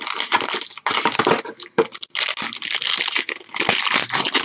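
Foil wrapper crinkling and crumpling as it is handled in a cardboard trading-card box, a run of irregular crackles and rustles.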